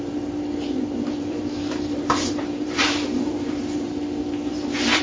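Chicken pieces frying in oil and butter in a frying pan: a faint sizzle with three short, louder hisses about two, three and five seconds in, over a steady low hum.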